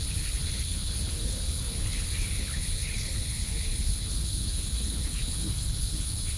Hsing Tian Kong, Beitou - in front of the temple
in front of the temple Sony PCM D50 + Soundman OKM II